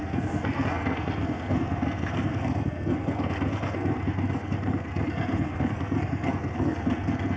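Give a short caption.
The 883 cc Ironhead V-twin of a 1965 Harley-Davidson XLCH Sportster, running at a steady speed.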